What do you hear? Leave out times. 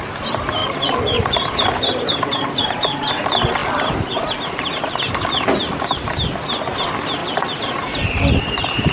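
A brood of ducklings peeping constantly in many short, falling peeps, with light taps of their bills pecking feed from a plastic basin.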